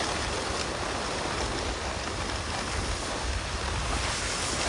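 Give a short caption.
Steady rushing hiss of sliding downhill over packed snow on a ski run.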